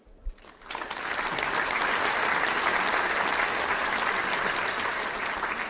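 Audience applauding, swelling up about half a second in just after a single low thump.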